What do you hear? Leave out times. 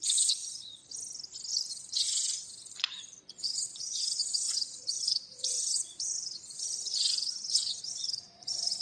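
Nestling birds begging for food with rapid, high chirps repeated over and over while being hand-fed.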